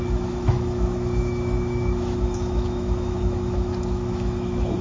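Electric potter's wheel running, a steady motor hum with a low rumble while wet clay turns on it, and a single light knock under a second in.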